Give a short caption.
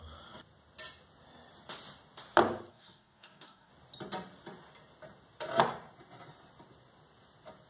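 Scattered sharp clinks, taps and light scrapes of a metal square being set against a steel-tube swingarm and handled while it is marked out.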